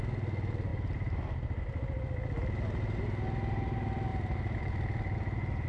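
ATV engine running steadily at low speed while riding a dirt trail, its firing pulses even throughout.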